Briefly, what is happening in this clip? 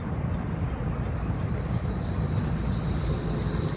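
A DART light-rail train passes a grade crossing while the crossing's mechanical bell rings in rapid, even strikes. The bell keeps ringing while the gates rise.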